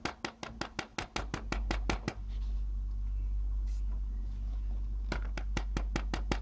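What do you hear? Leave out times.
Hard plastic clicking as a 3D-printed PLA cigarette case is handled.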